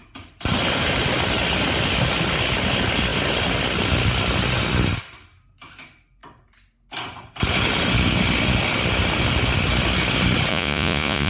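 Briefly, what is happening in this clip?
Hitachi WR18DBDL2 18V brushless cordless impact wrench hammering on a bolt in reverse, undoing it, in three long runs.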